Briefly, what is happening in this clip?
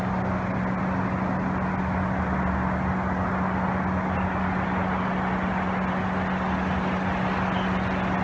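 Steady hum of distant road traffic with a constant low drone underneath.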